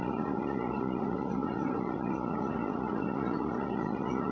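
A kitchen appliance running with a steady electrical hum.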